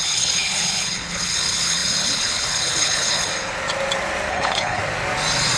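Steel gears and shafts of a motorcycle gearbox clicking against each other and against the aluminium crankcase as the gear cluster is seated, a few light metallic clicks about two-thirds of the way in, over a steady mechanical background noise.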